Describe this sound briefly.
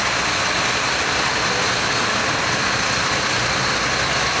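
Steady drone of idling city buses and traffic at a bus station, slowly getting quieter.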